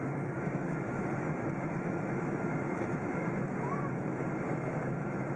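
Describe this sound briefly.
Steady in-cabin noise of a Boeing 777-200 in flight, heard from a window seat: the hum of its GE90 turbofan engines blended with rushing airflow, with a faint steady whine and no change in thrust.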